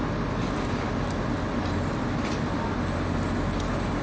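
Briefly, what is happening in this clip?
Steady low engine rumble with a constant hum, and a few faint clicks scattered through it.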